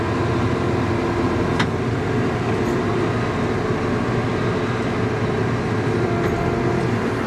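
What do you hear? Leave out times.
John Deere 5075E tractor's diesel engine running steadily under load as it drags a box blade up a slick, muddy bank, with a faint click or two.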